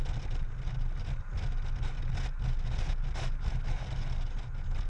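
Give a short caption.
Honda Gold Wing GL1800 motorcycle cruising steadily on the highway, heard from a camera mounted on the bike: a steady low rumble of wind buffeting the microphone over the engine's drone.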